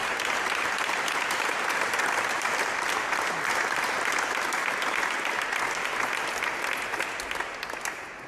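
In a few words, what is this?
applause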